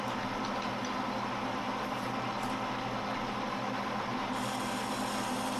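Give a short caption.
Monarch engine lathe running with the spindle turning, a steady drone holding several constant pitches from its gear train.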